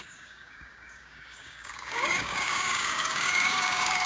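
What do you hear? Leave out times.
Electric motor and gears of a radio-controlled scale Ford Bronco crawler whining as it drives over a dirt trail, the pitch rising and falling with the throttle.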